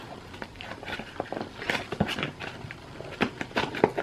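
Fingernails picking at and peeling the seal sticker on a small cardboard cosmetics box while it is handled: a run of light, irregular scratches, clicks and rustles.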